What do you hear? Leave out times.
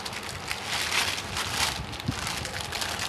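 Plastic packaging and bubble wrap crinkling and crackling as it is handled and pulled open by hand, in irregular bursts of rustling throughout.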